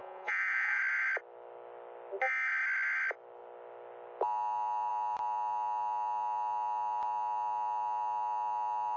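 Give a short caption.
Emergency Alert System tones.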